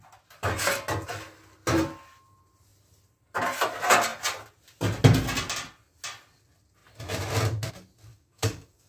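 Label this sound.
power tool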